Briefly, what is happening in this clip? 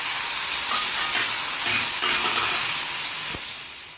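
Tomatoes and green chillies sizzling in hot oil in a kadai, with a flat metal spatula scraping and tapping against the pan as they are stirred.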